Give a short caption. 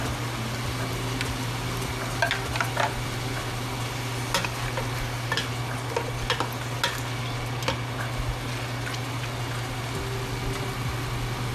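Chicken pieces sautéing in a stainless steel pot with a light sizzle, and about fifteen scattered sharp clacks as the pieces are turned and knock against the pot, over a steady low hum.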